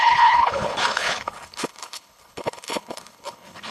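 Motorcycle tyre squealing as it skids under hard emergency braking on a bike without ABS, fading out in the first second. About a second in comes a brief clatter of impact as the bike goes down.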